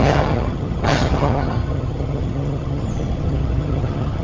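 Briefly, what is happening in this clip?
Steady low rumble of city traffic and road noise from a car driving through town streets.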